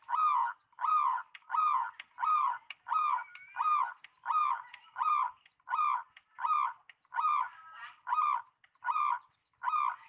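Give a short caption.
Zebra dove (perkutut) calling.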